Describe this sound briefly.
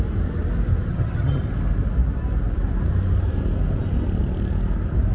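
Busy road traffic: engines of jeepneys and cars running and passing close by, a steady low rumble.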